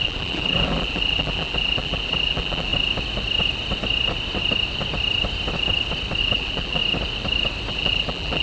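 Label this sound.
cricket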